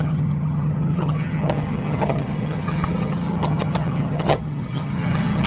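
Wood-Mizer LT15 Go sawmill's engine running steadily at idle, with scattered short knocks and clanks from the log being handled on the steel mill bed.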